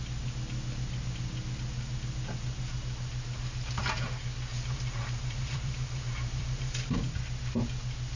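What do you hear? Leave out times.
Scattered knocks and clatters of a metal baking sheet and oven door being handled as the eggplant goes back into the oven, over a steady low hum.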